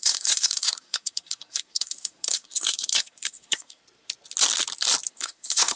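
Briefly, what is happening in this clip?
Foil trading-card packs of 2012 Panini Prizm Baseball being torn open and crinkled by hand. The sound comes in several bursts of rustling.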